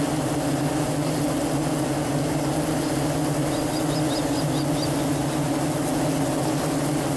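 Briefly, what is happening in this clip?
Honeybees fanning their wings at the entrance of a Bienenkiste hive box, a steady drone: worker bees ventilating the hive to cool it in the heat.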